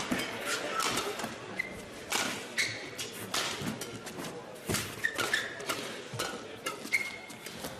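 Badminton rally: a string of sharp racket-on-shuttlecock hits, one every second or so, with short squeaks of shoes on the court between them.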